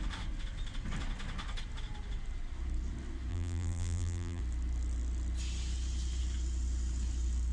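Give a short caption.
Solaris Urbino 12 city bus heard from inside the passenger cabin.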